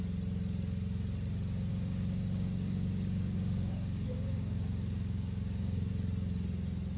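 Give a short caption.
Small DC motor spinning a propeller LED clock display, a steady low hum.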